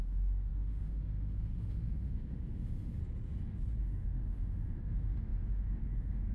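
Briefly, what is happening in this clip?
Car driving slowly, heard from inside the cabin: a steady low rumble of engine and road noise.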